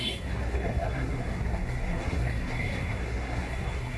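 Steady low rumble of a truck engine idling under the voices of a crowd, with a brief high-pitched tone at the very start.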